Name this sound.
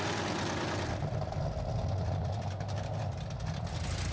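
engine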